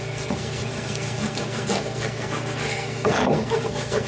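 Kitchen knife sawing through a stack of thin-sliced raw pork on a plastic cutting board: quiet rubbing strokes, with one louder knock about three and a half seconds in.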